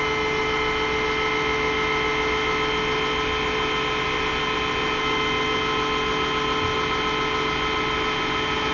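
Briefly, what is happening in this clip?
12 V DC electric linear actuator running as it extends its rod, its geared motor giving a steady whine.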